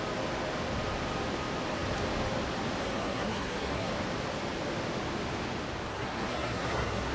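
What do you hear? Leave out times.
Steady rushing roar of a river's white water in a rock gorge, with voices faintly under it.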